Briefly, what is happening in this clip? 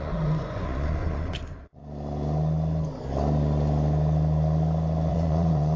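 John Deere 7810 tractor's six-cylinder diesel engine running, heard from inside the cab, its pitch stepping up and down several times as engine speed changes.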